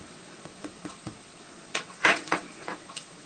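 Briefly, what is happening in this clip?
A paintbrush stippling black acrylic paint through a plastic stencil onto card.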